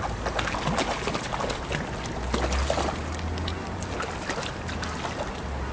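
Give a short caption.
Splashing and slurping at the water surface as a fish rises to take floating bread: a run of short splashes.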